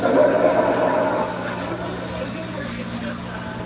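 Indistinct background voices, loudest in the first second or so, over a steady low hum.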